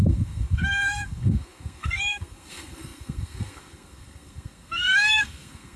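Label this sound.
cat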